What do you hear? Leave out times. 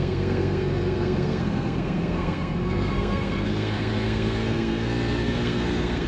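Honda TRX90 youth ATV's small four-stroke single-cylinder engine running under way, heard from the rider's helmet.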